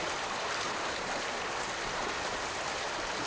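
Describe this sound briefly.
Steady rush and trickle of flowing river water.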